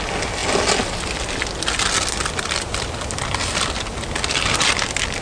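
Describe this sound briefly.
Plastic packaging crinkling and rustling in irregular bursts, with a few sharp clicks.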